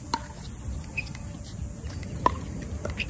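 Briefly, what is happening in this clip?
Pickleball paddles striking a plastic ball: a few sharp pops.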